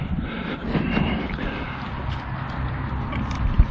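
Footsteps on dry grass with a low rumble of wind on the microphone, then a few soft clicks and a knock near the end as a solar spotlight's stake is pushed into the ground.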